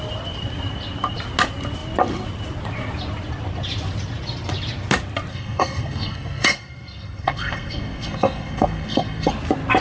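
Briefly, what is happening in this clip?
Steel cleaver striking garlic cloves on a wooden chopping board. First come a few separate heavy knocks as the cloves are crushed.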